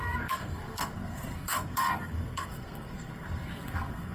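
Metal spatula knocking and scraping against a metal wok while stirring chicken pieces in sauce: about six sharp, irregular clanks in the first two and a half seconds, then quieter.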